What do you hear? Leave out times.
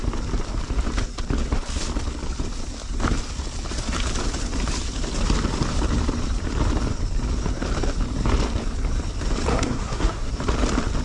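Mountain bike descending a rough forest trail, heard from the bike: tyres rolling over dirt, roots and stones, with the bike rattling and clattering over every bump. Wind buffets the microphone throughout.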